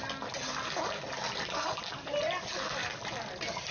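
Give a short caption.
Metal spatula scraping and clinking against a kadai as simmering chicken curry is stirred, with scattered sharp clinks throughout.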